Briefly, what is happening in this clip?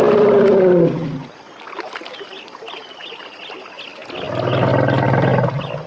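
African elephants calling.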